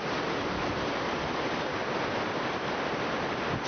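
Steady rush of river water running through a rocky gorge, with one sharp click near the end.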